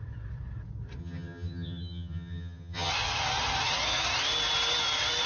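Drill motor starting about two and a half seconds in and running with a steady whine, driving a belt that rubs around a car's metal exhaust tip to polish it, with a hiss of rubbing.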